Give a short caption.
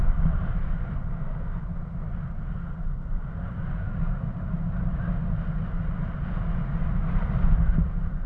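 Wind rushing and buffeting over an action camera's microphone during paraglider flight.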